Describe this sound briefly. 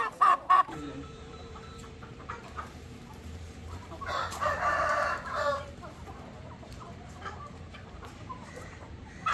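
Aseel game roosters crowing and clucking.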